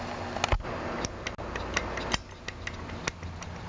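Light metallic clicks, about a dozen at irregular intervals, as the piston and connecting rod of a Stihl TS 420 cut-off saw's two-stroke engine are rocked sideways by hand. The clicking comes from play where the worn connecting rod rides on the crankshaft.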